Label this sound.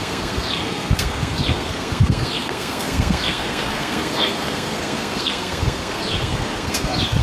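bird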